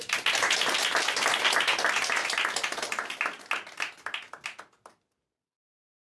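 Audience applauding, the clapping thinning out and fading over a few seconds before it cuts off about five seconds in.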